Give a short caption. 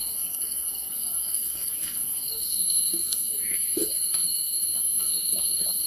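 Night insects trilling steadily in high, pulsing tones, with a few faint clicks from the dining table.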